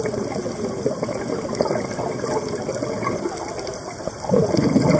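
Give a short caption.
Scuba diver's regulator exhaust bubbles, heard underwater through the camera.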